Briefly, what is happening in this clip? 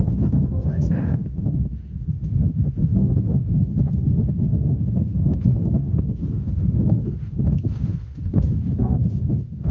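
Wind buffeting the microphone.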